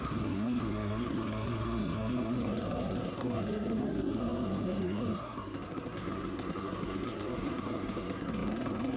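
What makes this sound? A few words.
dirt bike engine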